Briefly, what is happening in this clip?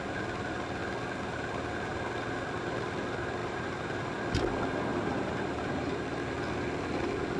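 Robot vacuum running, its fan and brush motors giving a steady whirring hum.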